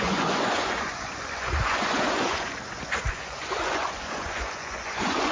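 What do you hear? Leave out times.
Small lake waves lapping and washing onto a gravel shore.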